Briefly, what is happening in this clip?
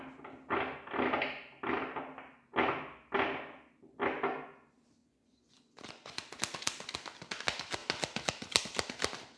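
A tarot deck being shuffled by hand.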